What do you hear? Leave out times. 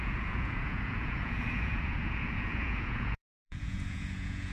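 Steady city street traffic noise, a dense rumble of passing vehicles.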